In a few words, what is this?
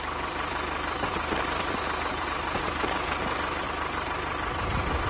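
tractor engine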